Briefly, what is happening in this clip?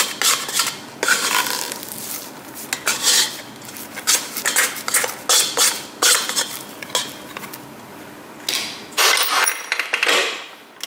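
An electric kitchen mixer's motor runs with a steady hum while mixing bread dough.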